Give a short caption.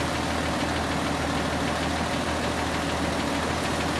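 Diesel engine of a truck-mounted crane running steadily with a low hum while the crane holds and swings a heavy load of about 8 tonnes.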